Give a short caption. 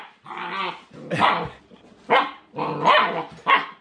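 Eight-week-old German shepherd puppy barking at a dryer ball: a dozen or so short barks, quick and separate.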